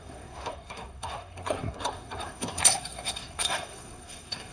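Irregular light metallic clicks and clinks of steel hardware: offset spacer blocks and serrated flange nuts being fitted onto bracket bolts and spun on by hand. A few louder clinks come a little past the middle.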